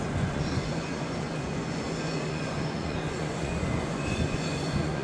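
V/Line VLocity diesel multiple unit running into the station: a steady low diesel drone with faint high whining tones over it.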